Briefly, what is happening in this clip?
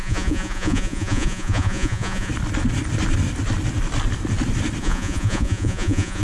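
Footsteps on a gravel path, repeated uneven impacts over a steady low rumble of wind buffeting the body-worn camera's microphone.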